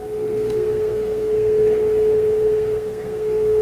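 A single steady tone, held for about four seconds with a brief dip about three seconds in.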